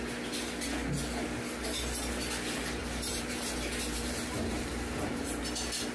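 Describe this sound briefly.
Fried chicken being eaten by hand: crackles of crisp breading as it is torn and chewed, with scattered sharp clicks.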